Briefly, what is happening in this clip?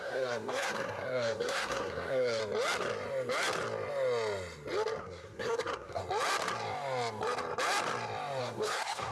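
Lamborghini Aventador SVJ's naturally aspirated V12 being free-revved at a standstill through an equal-length race exhaust with an X-pipe, one quick throttle blip after another. Sharp exhaust pops and bangs crackle through it, the overrun backfires that throw flames from the tips.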